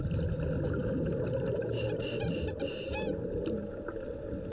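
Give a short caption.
Scuba diver's regulator breathing underwater.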